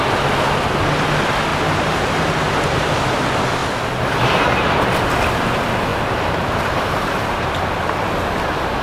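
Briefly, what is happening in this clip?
Twin Mercury 300 outboard engines on an Axopar centre-console running at cruising speed, a steady low hum under the hiss of the hull's wash and spray, with wind on the microphone.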